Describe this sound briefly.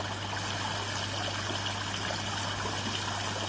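Small garden pond waterfall trickling steadily down stone steps into the pond, over a steady low hum.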